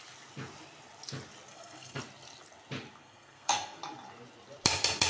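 A glass of water poured into a pot of fried potatoes and masala, with soft knocks against the pot about every three-quarters of a second. Near the end comes a quick run of loud metal clatters.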